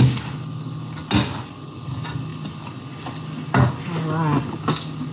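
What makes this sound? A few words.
spoon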